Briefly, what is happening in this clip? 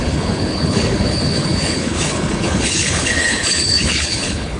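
Freight train cars rolling past close by with a steady heavy rumble and rail clatter.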